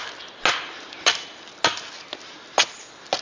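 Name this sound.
wood chopping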